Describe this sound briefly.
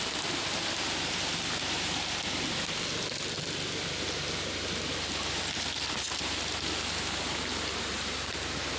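Rounded river pebbles clacking and crunching underfoot as someone steps across a stony creek bed.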